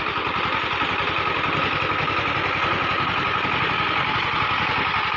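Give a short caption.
Single-cylinder diesel engine of a 20-horsepower SIFANG power tiller running steadily under load as its blades churn a flooded paddy field into puddle.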